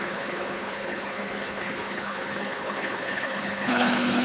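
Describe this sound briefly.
Fuel tanker truck's pump and engine running steadily while delivering fuel to an aircraft: a mechanical hum with several held tones.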